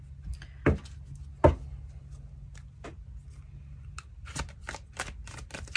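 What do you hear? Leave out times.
A deck of tarot cards being handled and shuffled by hand.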